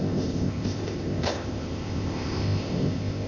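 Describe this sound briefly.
Workbench handling sounds: a few light clicks and a short scrape as a hand tool and fingers knock against a CRT television's circuit board and plastic chassis, over a steady low hum.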